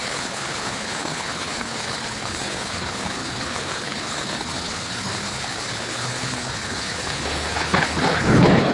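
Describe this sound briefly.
Heavy rain pouring down steadily.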